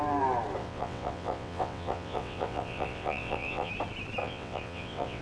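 Hen clucking faintly in short, evenly spaced clucks, about three a second, with high chirping peeps over it from about one and a half seconds in. It opens with a held animal call that drops in pitch as it ends.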